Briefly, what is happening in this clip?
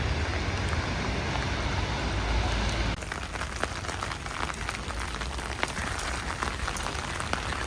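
Steady rain.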